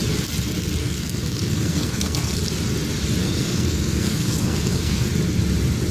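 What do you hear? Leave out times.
Cooking oil sizzling steadily under a potato-stuffed paratha frying on a hot tawa (flat griddle) as it is shifted around with tongs.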